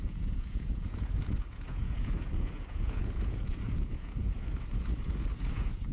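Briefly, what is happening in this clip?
Wind buffeting the microphone of a bike-mounted camera as a mountain bike rides fast down a dirt singletrack, with tyre noise on the dirt and scattered clicks and rattles from the bike.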